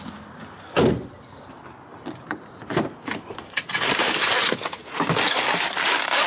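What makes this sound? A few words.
plastic bag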